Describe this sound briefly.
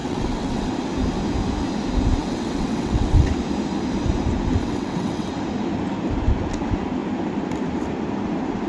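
Steady low background hum.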